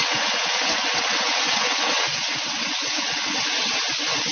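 Shallots, garlic, tomato and coconut pieces sizzling in oil in an aluminium kadai while being sautéed, a steady hiss.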